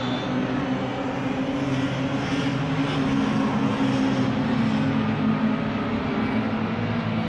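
Several Mini Se7en racing Minis running at race speed down the straight, a steady engine note with small shifts in pitch as the cars go by.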